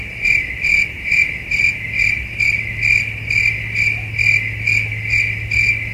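Cricket chirping, a steady run of short, even chirps about two and a half a second over a low steady hum. It is the stock 'crickets' gag for an awkward silence.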